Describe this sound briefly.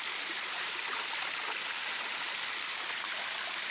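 Fountain jets pouring steadily into a shallow pool, a constant splashing with many small drips and plops, and the water stirred by a dog wading through it.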